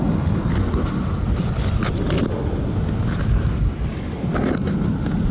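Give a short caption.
Surf washing over a rocky shore and around a shallow rock pool, with wind buffeting the microphone.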